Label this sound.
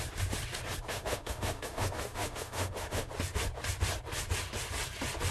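shoe brush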